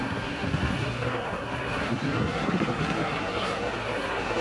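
CC203 diesel-electric locomotive running as it rolls slowly into the station hauling a local train, a steady low mechanical noise.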